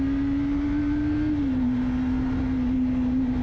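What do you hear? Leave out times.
Kawasaki Ninja ZX-25R's 249 cc inline-four running at steady cruising revs under wind rush, its pitch creeping up slowly.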